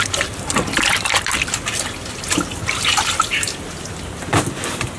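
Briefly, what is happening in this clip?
Water being handled and washed with: scattered drips and small splashes.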